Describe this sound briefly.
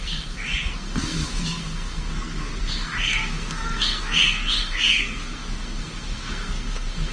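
Birds chirping faintly in the background: scattered short chirps throughout.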